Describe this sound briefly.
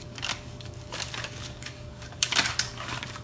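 Paper seasoning packet of French onion soup mix rustling and crinkling in short bursts as it is torn open and shaken out, over a faint steady low hum.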